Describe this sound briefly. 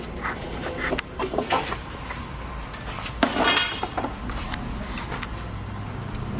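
Electric motor of a Challenge EH3A three-spindle paper drill running with a loud, steady whine.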